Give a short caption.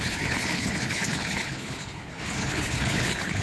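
Cyclone-force wind and driving rain, a steady rush of noise that swells and eases in gusts.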